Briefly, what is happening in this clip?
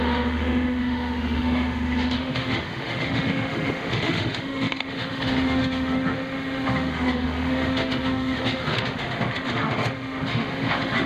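Hydraulic excavator's diesel engine and hydraulics working, heard from inside the cab, with a steady hum and a low rumble that swells and eases as the machine takes load. Stones knock and clatter as the bucket digs into the rubble pile and loads the dump truck.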